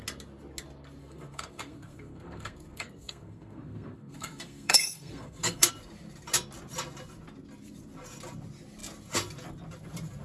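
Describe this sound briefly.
Scattered small metallic clicks and taps as metal tubing and fittings are handled and tightened at a boiler's gas valve.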